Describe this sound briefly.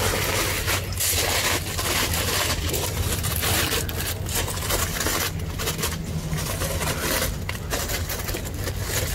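Irregular rustling and crackling of a handheld phone camera being carried and handled while walking, with a steady low hum beneath.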